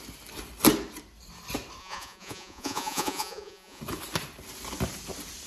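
Cardboard shipping box being handled and its packing tape slit open with a blade: two sharp knocks right at the start and about half a second in, then scattered lighter clicks and cardboard rustles.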